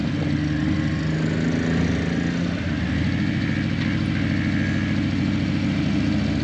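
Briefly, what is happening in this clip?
Harley-Davidson Breakout 117's Milwaukee-Eight 117 V-twin engine running through Vance & Hines Eliminator 300 slip-on mufflers. It runs steadily, and the engine speed shifts slightly now and then.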